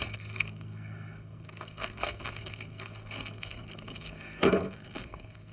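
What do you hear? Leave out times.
Kitchen knife cutting through a head of green cabbage on a wooden cutting board: crisp crunching and tearing of the leaves, with a few sharp knocks of the blade and cabbage on the board.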